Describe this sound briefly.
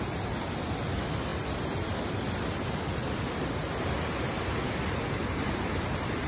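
River water rushing through white-water rapids, a loud steady rush with no breaks.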